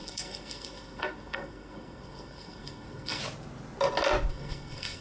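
Scattered crinkles and clicks of plastic wrapping being handled and cut off a bottle with scissors, the loudest rustling snip about four seconds in.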